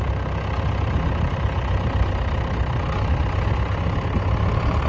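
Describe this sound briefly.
John Deere 2420 tractor's diesel engine running at low revs with a steady clatter as the tractor drives slowly.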